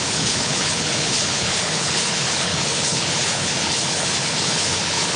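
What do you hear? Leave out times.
Steady machinery noise of a coal-loading plant, with conveyor belts running and the hiss of a water hose spraying the coal, over a steady hum.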